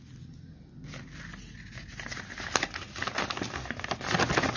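A paper invoice and a bubble-wrap parcel crinkling as they are handled and unfolded. It is faint at first and grows louder and busier after about two seconds.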